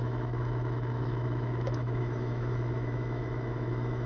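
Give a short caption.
Steady low hum under a faint hiss.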